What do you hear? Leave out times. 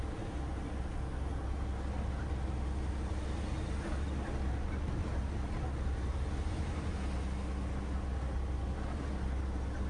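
Diesel engine of a Tata 3118 twelve-wheeler truck running under way, heard from inside the cab, with a steady low drone.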